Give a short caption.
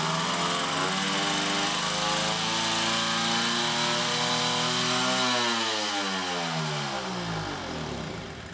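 Vintage Sears moped's two-stroke engine being pedal-started on its stand.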